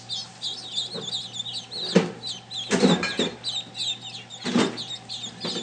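A brood of day-old Indian Runner, Swedish and Cayuga ducklings peeping constantly, many short high chirps overlapping. A few brief louder noises break in about one and a half, two and a half and four and a half seconds in.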